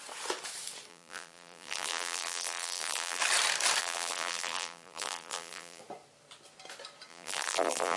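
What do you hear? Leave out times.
Thin plastic parts bags crinkling as they are handled and torn open, with small plastic building bricks clicking and clattering onto a china plate. It comes in long crackly stretches with short pauses between.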